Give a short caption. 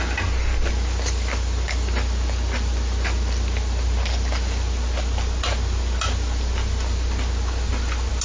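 Eating sounds from a man eating stir-fried udon noodles: slurping and chewing, with scattered small clicks over a steady low hum.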